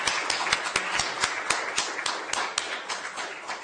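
Audience applauding: dense clapping that thins out and fades toward the end.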